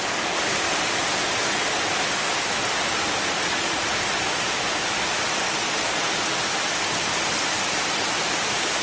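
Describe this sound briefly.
Heavy rain pouring down, a steady dense hiss.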